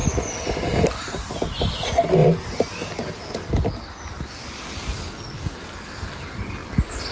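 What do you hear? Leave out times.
Small birds chirping on and off.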